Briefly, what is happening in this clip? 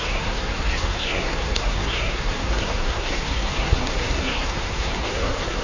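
A small stream running steadily, with faint, scattered bird calls over it.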